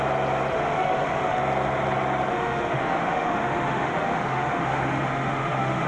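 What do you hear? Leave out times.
Small John Deere utility tractor's engine running steadily while it pushes snow with a front-mounted blade.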